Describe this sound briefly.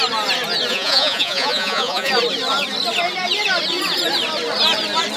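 Many chicks peeping in a dense, continuous high chatter, with hens clucking beneath it.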